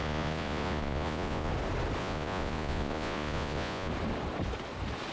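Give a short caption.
Whitewater rapids rushing and splashing around a kayak as it is paddled downstream, with wind buffeting the microphone.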